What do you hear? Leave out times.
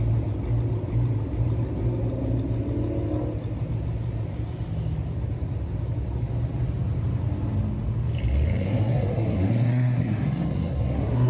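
Ford Shelby GT500's V8 running while driving: a steady engine drone with several rises in revs as it accelerates.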